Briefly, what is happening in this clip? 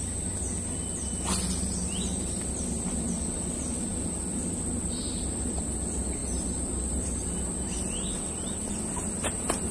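Insects buzzing steadily on one high tone, with scattered short rising chirps over a faint low background hum of the outdoors.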